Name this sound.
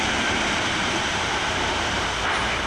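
train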